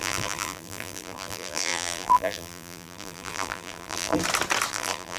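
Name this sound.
clapperboard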